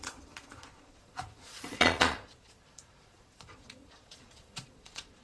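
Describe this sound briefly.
Small clicks and scrapes of a metal pin and hardened resin being handled.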